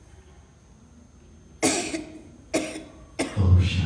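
A person coughing three times in quick succession, starting about two seconds in, close to the microphone.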